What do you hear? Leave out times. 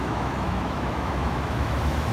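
City street traffic noise, a steady wash of motor vehicles.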